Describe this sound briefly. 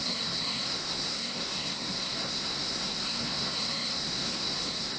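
Large sawmill band saw ripping a timber beam lengthwise.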